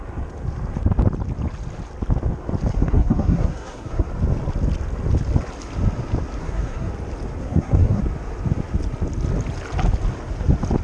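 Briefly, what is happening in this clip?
Wind buffeting the microphone of a camera on a sea kayak in uneven gusts, over the splash and lap of water from paddle strokes.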